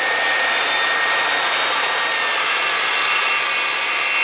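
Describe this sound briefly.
Electric mitre saw running with a high whine, its blade cutting through a wooden plank.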